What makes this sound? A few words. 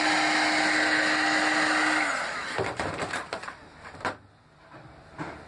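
heat gun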